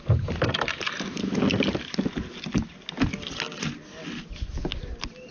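Irregular clicks, knocks and rustling of a caught largemouth bass being handled in a plastic kayak and clamped in a lip-grip scale, with a few sharper knocks late on.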